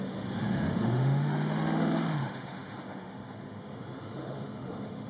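Lifted 2500HD pickup truck's engine revving up about half a second in, holding for about a second and a half, then dropping back to a steady low running sound as the truck drives slowly across the mud.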